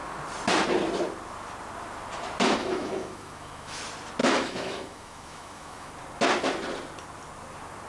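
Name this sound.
impacts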